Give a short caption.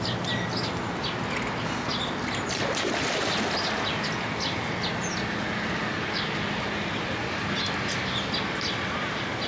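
Outdoor ambience with many short, high chirps of small birds scattered throughout, over a faint low hum.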